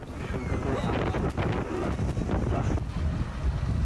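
Strong wind buffeting the microphone over rough sea, with waves breaking and washing in irregular surges.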